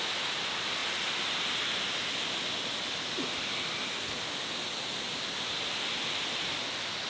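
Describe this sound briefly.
Steady rushing of water pouring over a man-made waterfall on a river.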